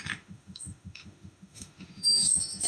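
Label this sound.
soundtrack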